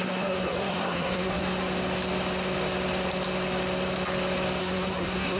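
Fire truck's diesel engine running at steady revs, a constant low hum that does not rise or fall. A few faint clicks come through over it.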